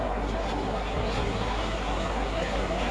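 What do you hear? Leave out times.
BEML electric multiple unit train approaching with a steady electric hum made of several level tones.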